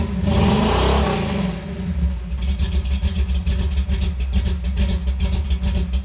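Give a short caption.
Car engine revving loudly.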